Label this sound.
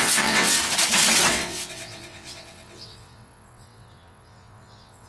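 aluminium foil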